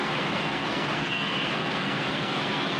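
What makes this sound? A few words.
background noise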